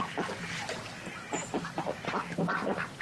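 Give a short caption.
Ducks quacking.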